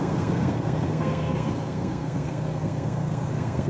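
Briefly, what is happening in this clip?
Motorcycle engine running steadily at road speed under a steady rush of wind noise.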